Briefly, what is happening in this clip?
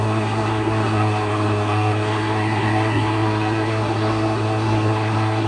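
Tractor diesel engine running steadily at working speed while it drives a rear rotary tiller through wet field soil, a constant low drone.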